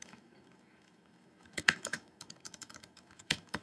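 Computer keyboard typing: after about a second and a half of near silence, a quick, irregular run of soft keystrokes.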